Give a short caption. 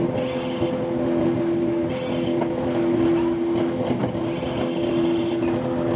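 Forklift engine running with a steady hum while the forklift sets down a pallet load and backs away.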